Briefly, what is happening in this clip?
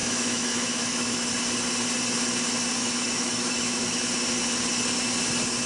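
3 HP rotary screw air compressor and its electric drive motor running steadily under load at about 100 PSI: an even, unbroken drone with a strong low hum and a high whine above it.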